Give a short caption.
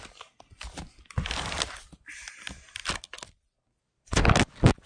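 Irregular rustling, scraping and knocks of handling noise close to the microphone as the recording device is picked up and moved.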